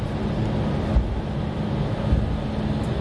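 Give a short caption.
Cabin noise of an Embraer E-170 taxiing: a steady rumble and hum from its two GE CF34-8E5 turbofan engines, heard from a window seat over the wing.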